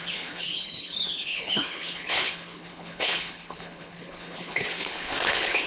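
Steady high-pitched drone of insects in tropical forest, with a few short chirps early on, two sharp snaps of twigs or leaves underfoot, and a run of crackling footsteps through undergrowth near the end.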